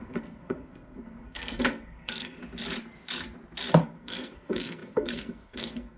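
Torque wrench ratchet head clicking as it is swung back and forth on the fuel pump flange bolts of a motorcycle fuel tank, about two strokes a second, starting about one and a half seconds in after a few faint ticks.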